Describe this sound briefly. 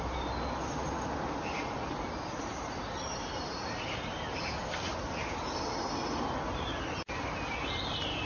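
Birds chirping and calling over a steady outdoor background hiss: many short, high calls scattered throughout.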